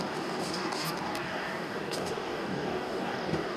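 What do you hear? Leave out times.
MAN TGS 40.480 truck's six-cylinder diesel engine running steadily, heard from inside the cab during a test run after a clutch kit replacement.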